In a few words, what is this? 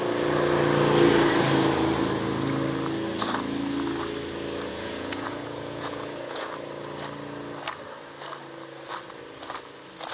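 footsteps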